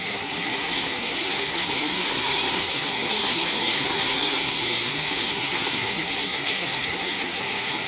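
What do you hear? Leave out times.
Steady outdoor ambience.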